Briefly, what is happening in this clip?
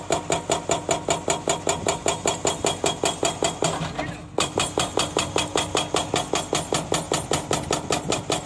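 Excavator-mounted hydraulic breaker hammering its chisel into rock: rapid, even blows, with the excavator's engine running under them.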